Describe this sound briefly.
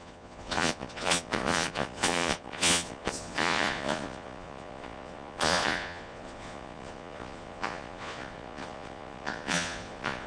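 Plastic trim and clips on a car's front end being pried loose and handled: a quick run of sharp clicks, snaps and knocks.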